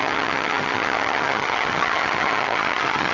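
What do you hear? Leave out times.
Car engines running at road speed as two cars drive side by side, under steady road and wind noise.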